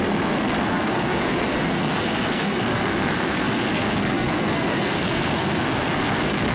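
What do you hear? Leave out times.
F-35B Lightning II's jet engine and lift fan running at hover power during a vertical landing: a loud, steady roar with a faint whine on top.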